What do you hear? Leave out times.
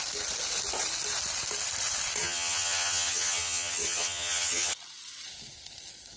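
Snail meat and spices sizzling loudly in an iron wok, a metal spatula scraping and clicking against the pan as it is stirred.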